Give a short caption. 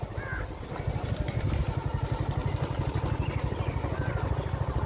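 Small engine idling with a fast, even chugging.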